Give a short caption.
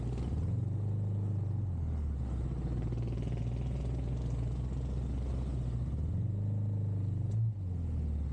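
Motor vehicle engine under way, its low drone rising in pitch and easing back several times as the throttle opens and closes, over steady road noise.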